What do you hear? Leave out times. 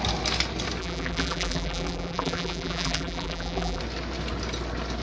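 Broth simmering under dry bihon rice noodles in a frying pan over a gas flame, a soft steady bubbling and crackling, with a few light ticks as a metal ladle presses the noodles down.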